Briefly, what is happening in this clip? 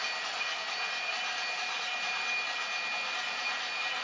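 O gauge model trains running on three-rail track.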